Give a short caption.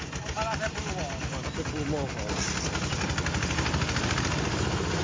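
Two-wheel walking tractor's single-cylinder diesel engine running steadily under load, pulling a loaded trailer, with a fast, even chugging beat.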